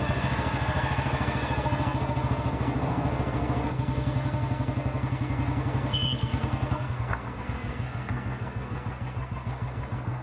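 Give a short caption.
Motorcycle engine running close by with a fast, even pulse.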